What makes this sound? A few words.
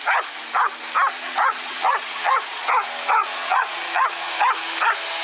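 dog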